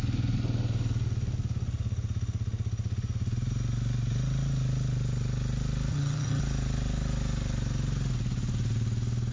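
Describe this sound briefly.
Motorcycle engine running while riding, heard from on the bike.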